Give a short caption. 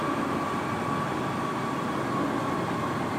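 Steady, even running noise of an electric-drive haul truck's cab.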